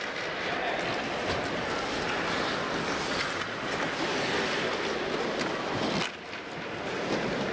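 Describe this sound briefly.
Ice hockey rink game noise: a loud steady rush, with scattered sharp clacks of sticks and puck on the ice.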